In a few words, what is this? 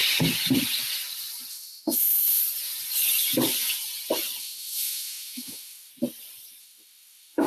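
sizzling liquor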